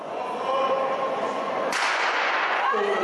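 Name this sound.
starting gun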